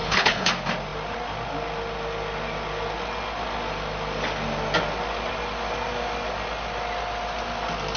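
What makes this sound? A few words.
forestry harvester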